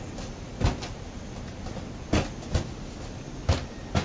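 Five sharp knocks at uneven intervals, the first about a second in, over a faint room background.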